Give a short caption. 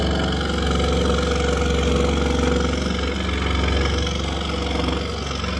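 Pégas scroll saw running, its reciprocating blade cutting through 3/4-inch plywood, with a steady low motor hum. The sound grows louder and softer several times as the cut goes on.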